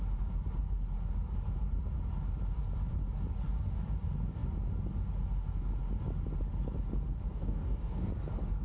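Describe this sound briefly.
Steady, low wind rumble over the microphone of a camera mounted on a moving road bike, mixed with road noise from the tyres on tarmac.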